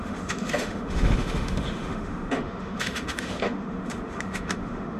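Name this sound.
rooster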